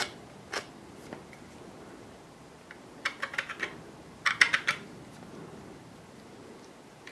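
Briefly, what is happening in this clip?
Thin metal pick scraping and clicking in the gap where the blade meets the wood handle of a Case XX boning knife, working grime out of the joint. It comes as irregular clusters of quick, light clicks with short pauses between them.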